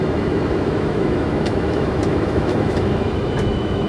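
Steady flight-deck noise of a Boeing 747-400 freighter taxiing: a low even rumble with a faint high whine running through it. A few light clicks come in the middle.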